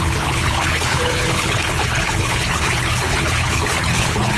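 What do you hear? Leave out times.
Water bubbling up from the tops of three stone fountain bubblers and trickling steadily over the stone sides.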